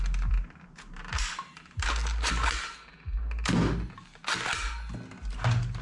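Sharp plastic clacks and snaps from a toy pump-action shotgun being pumped and handled, several in irregular succession.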